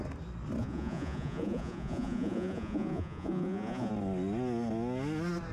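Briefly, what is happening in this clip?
Dirt bike engine heard from on board, revving up and down repeatedly as it rides the motocross track.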